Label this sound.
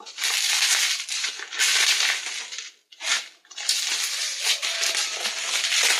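plastic wrapping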